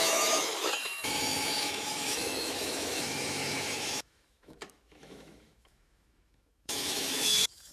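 Power saws cutting plywood in short clips: a circular saw running along a guide rail, then a Metabo table saw. The sawing stops about four seconds in, and a brief burst of cutting comes near the end.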